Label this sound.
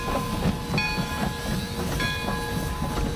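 steam locomotive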